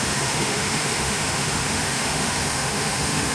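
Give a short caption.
Steady engine and road noise heard inside the cabin of a moving bus.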